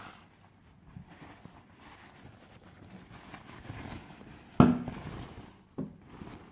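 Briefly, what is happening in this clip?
A thin nylon tote bag being handled and unfolded, its fabric rustling and crinkling.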